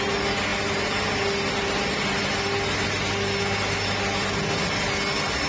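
Injection molding machinery running: a steady mechanical hum and whir with a held tone and a lower drone, and a brief louder knock near the end.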